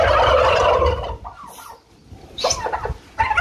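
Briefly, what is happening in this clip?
White domestic turkey toms gobbling.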